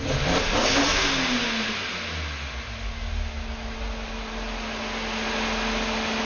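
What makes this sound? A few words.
car engine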